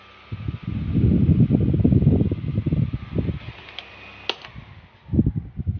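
Miyako wall-mounted electric fan running with a steady motor hum while its airflow buffets the microphone in loud low rumbles. About four seconds in, the control knob on the base clicks twice, and the motor hum then slides down in pitch as the fan is switched off and spins down.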